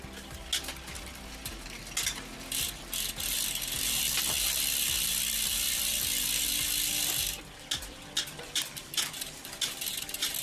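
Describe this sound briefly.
Bicycle drivetrain turned by hand in a workstand: the chain running over a 9-speed cassette and 1x chainring.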